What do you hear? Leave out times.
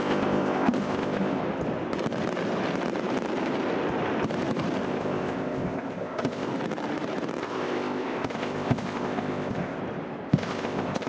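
Aerial fireworks display: shells bursting in a dense, continuous barrage of bangs and crackle.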